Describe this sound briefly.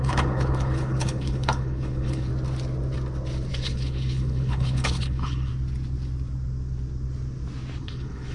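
Scattered metal clinks and taps of a hand wrench working bolts on the car's underside, a few sharper knocks among them, over a steady low hum.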